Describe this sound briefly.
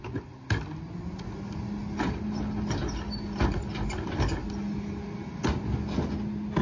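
Heil PowerTrak rear-loader garbage truck on a Freightliner M2: the engine revs up and holds high several times to drive the packer hydraulics.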